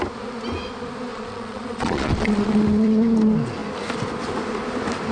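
Honeybee swarm buzzing close around the microphone while the remaining cluster is knocked off a branch into a cardboard box. A burst of rustling and knocks comes about two seconds in, and the buzzing grows louder for about a second afterwards.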